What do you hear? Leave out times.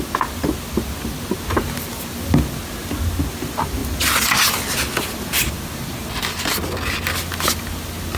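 Construction paper being handled and pressed together: rustling and crinkling in bursts, with scattered small taps and clicks.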